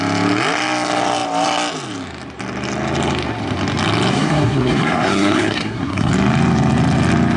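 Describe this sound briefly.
Mega mud truck's engine revving hard under full throttle, its pitch sweeping up and down again and again as the throttle is stabbed and lifted, with a few short dips in loudness when the throttle is backed off.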